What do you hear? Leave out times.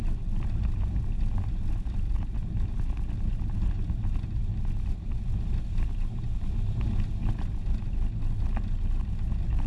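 Renault Clio driving over a rough dirt and gravel track, heard from outside the car: a steady low rumble of the car and its tyres on the uneven surface, with scattered small knocks.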